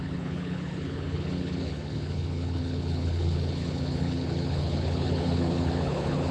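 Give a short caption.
Scag Turf Tiger zero-turn mower's Caterpillar diesel engine running steadily as it mows, growing louder as the mower drives closer.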